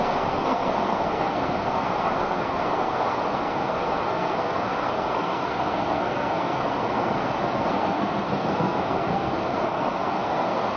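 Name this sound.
steam locomotive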